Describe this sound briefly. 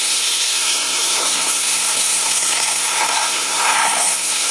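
Angle grinder driving an Arbortech Mini-Turbo carving disc with two tungsten carbide teeth, cutting a hollow into a wood block. The grinder gives a steady high whine that wavers in pitch, over the continuous rasp of the teeth chewing wood.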